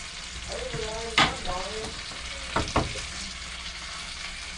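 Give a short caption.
T-bone steak and melting butter sizzling steadily in a frying pan over a low gas flame.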